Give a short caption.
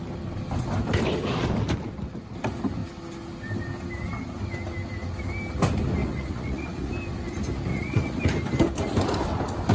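Hydraulic bin lifts on a Dennis Elite 6 refuse lorry working through a tipping cycle, with a steady hydraulic and engine hum. Wheelie bins are tipped into the hopper with repeated knocks and clatters of plastic bins and falling mixed recycling.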